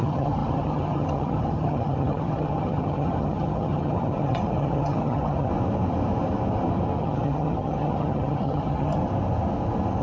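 Gas forge burner running steadily, an even low rush of noise, with a couple of faint clicks of metal.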